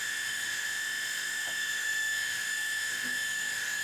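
Milling machine spindle turning a face-milling cutter across a cast compressor connecting rod piece, a steady high whine.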